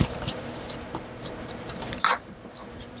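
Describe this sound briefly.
A few separate sharp snips of scissors cutting through the corners of a sewn fabric pocket.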